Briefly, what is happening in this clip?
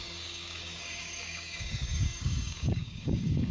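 Align T-Rex 450 Pro electric RC helicopter hovering: a steady whine from its brushless motor and rotor.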